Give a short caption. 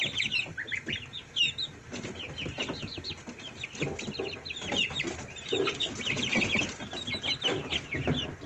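Domestic goslings peeping in quick runs of short, high chirps as they peck at a bunch of dill, with a few soft clicks mixed in.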